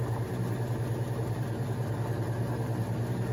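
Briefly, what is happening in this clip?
Electrolux Top 8 top-loading washing machine running with a steady low motor hum and no pauses.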